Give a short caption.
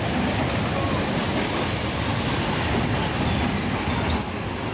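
Electric tram running past close by: a steady rumble and clatter of steel wheels on rail.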